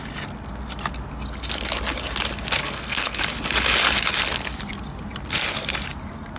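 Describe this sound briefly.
Chewing a bite of burger over a low steady hum.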